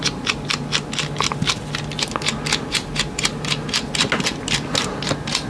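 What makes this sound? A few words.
screwdriver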